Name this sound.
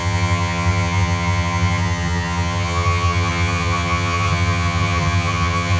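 motorcycle engine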